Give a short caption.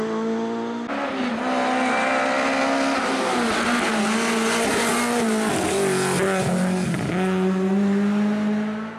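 Lada saloon race car's four-cylinder engine running hard at high revs, its pitch dipping and climbing again several times through the bends.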